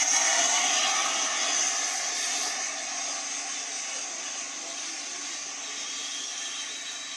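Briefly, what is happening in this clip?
LNER A4 Pacific steam locomotive 60007 Sir Nigel Gresley and its train passing close by: a loud, steady rushing hiss that fades as the train moves away.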